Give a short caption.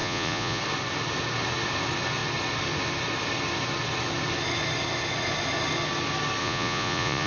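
Metal lathe running steadily as a long drill bit fed from the tailstock bores a deep hole into a spinning chrome-plated steel shaft: an even machine hum and hiss with a few faint steady tones.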